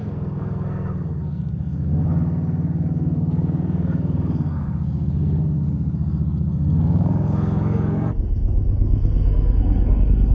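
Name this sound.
car engine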